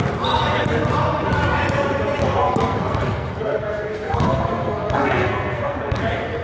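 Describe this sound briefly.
A basketball bouncing now and then during a pickup game, with players' voices calling in the background.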